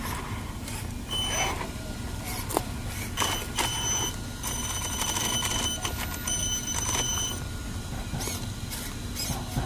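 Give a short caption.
Traxxas 1/16 Summit brushless electric RC truck driving in short bursts: a high-pitched motor and speed-controller whine that comes and goes with the throttle, with clicks and knocks as it runs over paving and grass.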